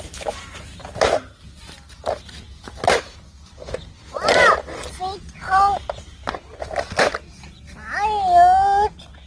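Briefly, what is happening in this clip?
A toddler's short babbles and high squeals, in separate bursts, with a few sharp clicks or knocks in between.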